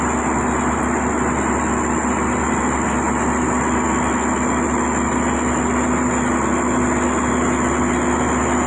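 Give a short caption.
Diesel engine of a heavy road-building machine running steadily, with a thin, steady high whine over the engine noise.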